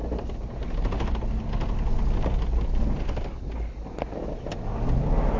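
Off-road vehicle driving on a rough trail: a steady low engine rumble with scattered knocks and rattles, loudest about one and a half to two and a half seconds in.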